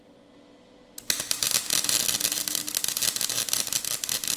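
Gasless flux-core MIG welder (Nagano MIG 130) striking an arc about a second in, then welding thin 18-gauge steel with a loud, rapid, irregular crackling and popping. The wire speed is set too fast for the low amperage setting, so the machine is still asking for more amperage.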